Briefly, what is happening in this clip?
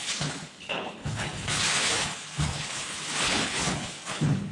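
A cardboard parcel being unwrapped and opened by hand: packaging rustling and tearing, with irregular knocks and scrapes of the box on the floor.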